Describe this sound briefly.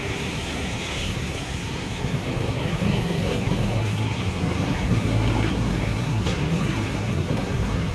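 Busy city-street traffic: motorcycle and jeepney engines running past close by over steady road noise.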